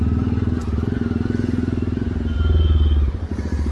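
Jawa motorcycle engine running while riding, pulsing steadily; it gets louder for a moment about two and a half seconds in, then eases off suddenly.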